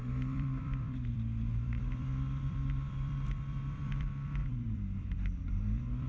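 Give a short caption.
Onboard sound of a small motorcycle engine lapping a circuit at speed.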